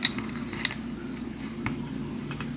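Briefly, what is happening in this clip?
Light metallic clicks and clinks of an adjustable wrench and a thin cone wrench knocking against the lock nuts on a bicycle hub axle as the wrenches are set to snug the nuts together.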